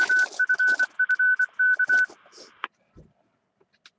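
A 220 MHz amateur radio repeater sending its Morse code identification: a steady high beeping tone keyed in dots and dashes for about two seconds, with a brief click near the three-second mark.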